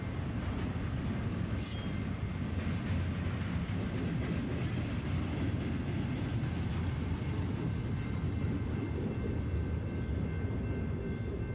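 Double-stack intermodal freight train's well cars rolling past at track speed: a steady, loud rumble of steel wheels on rail. A thin, high, steady tone joins in during the second half, and the rumble fades near the end as the last car goes by.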